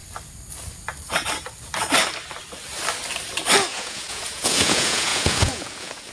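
Oil palm fronds being cut with a long-pole harvesting sickle (egrek): a run of sharp cracks and snaps, then a louder rustling crash about five seconds in.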